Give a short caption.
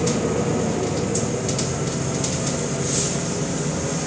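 MAZ-105 city bus running, heard from inside: a steady engine and drivetrain hum with road noise, its whine slowly gliding up and down in pitch. A few light clicks and rattles.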